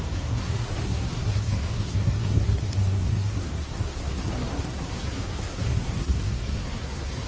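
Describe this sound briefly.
Steady rain with a continuous low rumble of thunder underneath, a rainstorm ambience.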